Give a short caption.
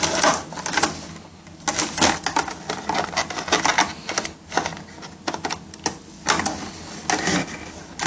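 Clear plastic blister-pack tray clicking and crinkling under fingers as the plastic stamp toys in it are touched and pressed.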